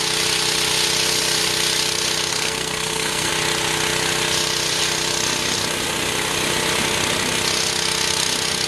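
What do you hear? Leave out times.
Engine-driven pressure washer running steadily, its water jet hissing as it blasts mud off a mud truck's frame and tires.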